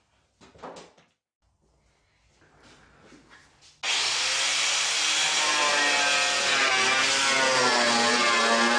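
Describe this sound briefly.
A few clicks and knocks.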